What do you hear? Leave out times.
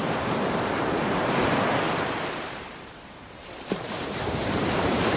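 Ocean surf.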